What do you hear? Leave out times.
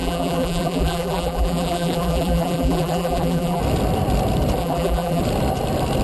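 Wind rushing over a bike-mounted GoPro's microphone as a track bike rides at speed on a concrete velodrome: a loud, steady rumble.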